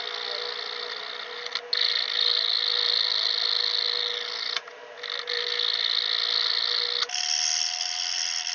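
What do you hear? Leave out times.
Fine-bladed fret saw rasping steadily through a block of PVC plastic, a high scratchy sound that shifts abruptly in tone several times.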